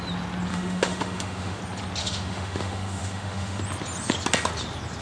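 Tennis balls being struck and bouncing during a rally on a hard court: several sharp, hollow pops at irregular intervals. A steady low hum runs underneath.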